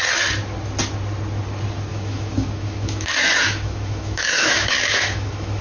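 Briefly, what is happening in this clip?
Packing tape being pulled off a handheld tape dispenser gun and pressed along a cardboard box: three loud pulls of tape.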